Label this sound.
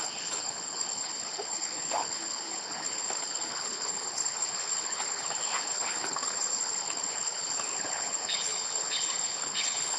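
insects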